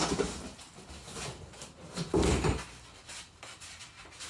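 Cardboard box being opened and handled: rustling and rubbing of cardboard, with one louder thump about halfway through.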